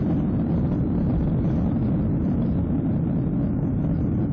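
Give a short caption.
Airbus A321 heard from inside the cabin during takeoff and climb-out: loud, steady jet-engine and airflow noise, deep and even.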